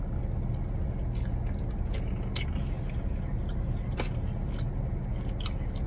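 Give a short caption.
Close-up chewing and mouth sounds of someone eating buffalo wings, with a few short sharp clicks, over a steady low hum.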